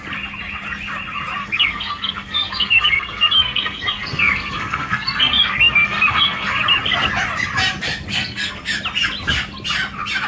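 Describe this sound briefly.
A flock of month-old broiler chickens chirping and squawking in many short calls.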